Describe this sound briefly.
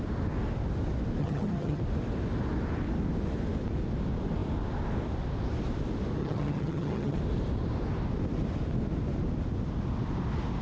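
Steady wind rush over the microphone and tyre noise from a car driving at road speed.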